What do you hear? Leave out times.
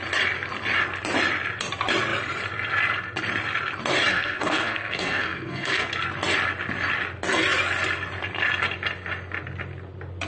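Peanuts being roasted in a hammered metal kadai and stirred with a steel ladle: the nuts rattle and skitter against the pan and the ladle scrapes the metal in a fast stream of clicks.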